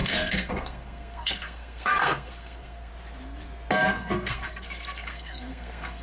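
Metal kettle handled on a gas hob, clanking against the hob's pan supports in several short bursts, the loudest about three and a half seconds in. A steady low hum runs underneath.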